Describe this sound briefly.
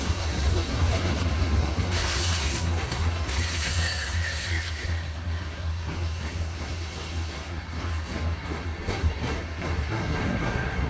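Freight train of covered hopper cars rolling past, steel wheels rumbling and clattering over the rail joints.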